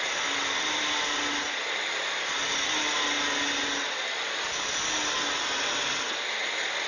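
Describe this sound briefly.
Electric angle grinder starting up and cutting through a rusted steel toilet-bowl mounting bolt.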